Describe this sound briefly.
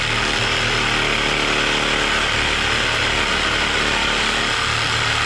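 Reciprocating saw (Sawzall) with a Diablo blade running continuously, cutting through the rusted-on steel shaft of a condenser fan motor.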